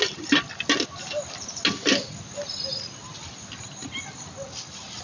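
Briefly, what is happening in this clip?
Spoon and dishes clinking several times as food is served out of a cooking pot onto plates.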